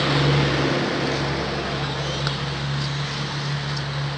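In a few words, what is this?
engine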